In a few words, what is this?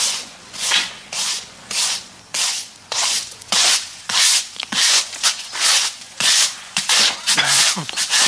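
broom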